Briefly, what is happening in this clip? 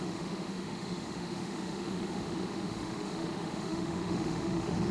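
Steady city traffic rumble, picked up through the twin acoustic horns of a sound-mirror listening device.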